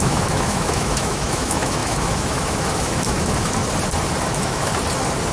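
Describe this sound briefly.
Steady heavy rain with scattered sharp drop ticks and thunder rumbling low.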